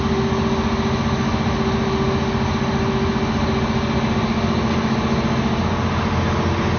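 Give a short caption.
Diesel engine of a Liebherr LR1300 crawler crane running steadily while it lowers a suspended excavator on a lifting tray: an even low drone with a fast, regular pulse.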